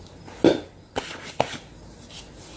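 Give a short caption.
Handling of a wooden hand-drill spindle and hearth board: a scattering of short, sharp knocks and taps, about seven in all, with quiet rustling between. The spindle is only being set on the board, not yet spun.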